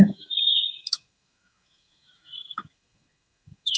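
A few sharp, scattered computer mouse clicks, about a second in, near three seconds and near the end, with a thin high tone beside some of them; the tail of a spoken word at the start.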